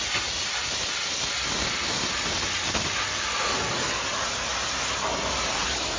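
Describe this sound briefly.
Doff superheated steam cleaner's lance jetting steam against stone and brickwork.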